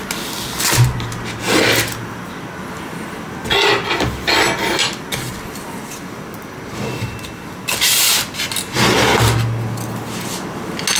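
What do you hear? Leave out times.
Plates, bowls and cutlery being handled and set out on a table: scattered clinks and knocks with bursts of rustling.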